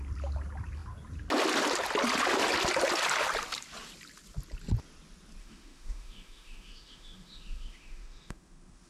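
A loud rushing noise for about two seconds, then quiet outdoor ambience with a few short, high bird chirps.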